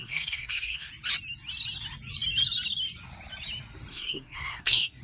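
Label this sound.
lorikeet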